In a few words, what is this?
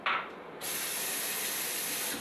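water tap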